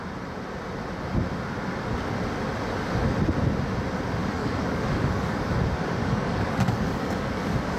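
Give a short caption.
Wind on the microphone, a rumbling rush with no steady pitch that rises and falls in gusts.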